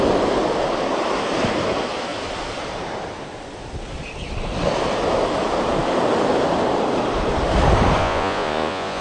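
Small surf breaking and washing up on a sandy beach, swelling and easing off twice, with wind buffeting the microphone.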